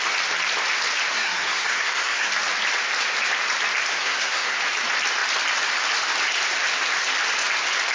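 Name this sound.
applause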